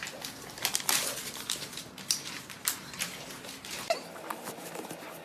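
White cloth bed sheet being handled and shaken out, rustling in short irregular crackles that stop about four seconds in.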